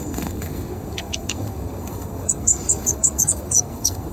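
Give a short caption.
Small wild songbirds calling close by.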